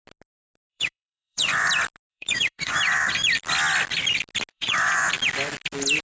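Crows cawing: several harsh calls about one and a half to five and a half seconds in, mixed with higher, downward-gliding chirps from small birds.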